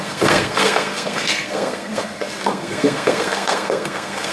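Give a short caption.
Scattered knocks, clicks and rustling of things being handled at a meeting table.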